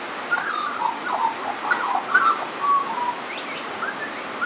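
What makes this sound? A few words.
magpie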